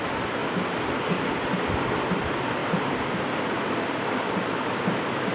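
Steady hiss of background noise, even throughout, with no distinct events.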